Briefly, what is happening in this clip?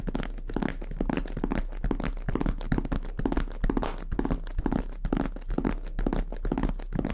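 Fingernails tapping and scratching on a cardboard toy box, in quick irregular clicks with scratchy rubbing between them.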